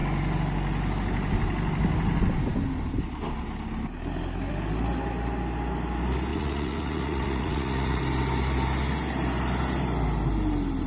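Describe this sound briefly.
Diesel tractor engines running: the Mahindra Arjun 605 DI loader tractor's engine speeds up and slows down several times as it scoops and lifts soil with the front loader.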